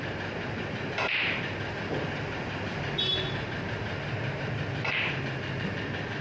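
Snooker balls clacking: two sharp clicks, the loudest about a second in and another about four and a half seconds in, over a steady hum of the hall's fans.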